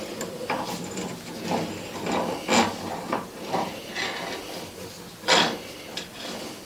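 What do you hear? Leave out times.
Sewer inspection camera being fed into a 6-inch cast iron drain: occasional short knocks and rubs from the push cable and camera head, over a steady hiss.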